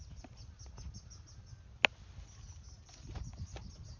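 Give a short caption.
Insects chirping in fast repeated pulses, high-pitched, over a low rumble.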